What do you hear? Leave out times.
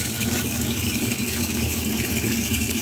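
Spring water running steadily from a fountain tap, filling bottles.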